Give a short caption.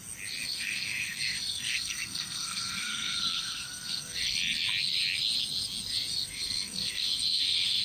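Chorus of many frogs calling over one another in uneven bouts with brief lulls between them.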